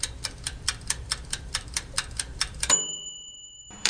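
Mechanical timer knob of a countertop toaster oven ticking rapidly, about seven ticks a second, over a low hum. Near the end the ticking stops and the timer's bell rings once and holds, signalling that the set time has run out.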